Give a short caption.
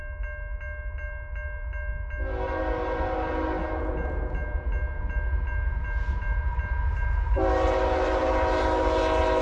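Grade crossing warning bell ringing steadily while an approaching diesel freight locomotive sounds its horn in four long blasts, each louder than the last, the last held as the locomotive arrives close by with a heavy engine rumble.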